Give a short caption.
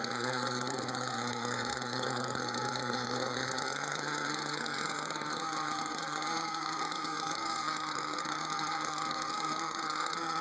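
Small .21 two-stroke nitro glow engine in an RC car running on its first start.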